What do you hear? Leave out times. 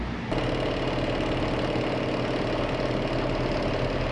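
Milling machine spindle driving a hole cutter through a metal plate.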